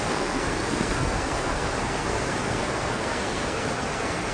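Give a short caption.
Swollen, fast-flowing muddy river rushing past its bank in flood: a steady, even rush of water.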